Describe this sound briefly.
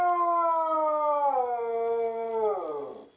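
Siberian husky howling.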